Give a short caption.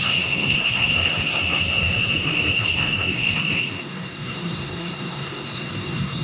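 Metal lathe turning a truck crankshaft journal.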